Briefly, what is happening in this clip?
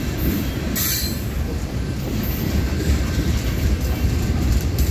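Freight cars of a long CSX train, mostly tank cars, rolling past close by: a steady heavy rumble of steel wheels on rail with rapid clicking and a few brief high-pitched wheel squeals.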